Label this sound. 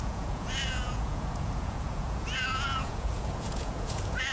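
cat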